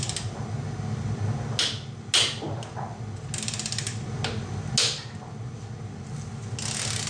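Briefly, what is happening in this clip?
Hand ratchet wrench clicking in repeated short strokes, some quick and some drawn out, as bolts are backed out of an engine's timing case cover.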